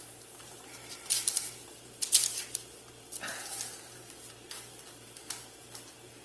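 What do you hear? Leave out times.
Scattered light taps, knocks and rustles of hands working puff pastry into a metal tart ring on a parchment-lined aluminium sheet pan, over a steady low hum.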